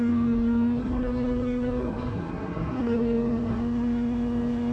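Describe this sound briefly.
Liebherr A913 Compact wheeled excavator's diesel engine and hydraulics running steadily under working load, with a strong steady drone over a low rumble that shifts slightly in pitch a few times as the hydraulics take up load.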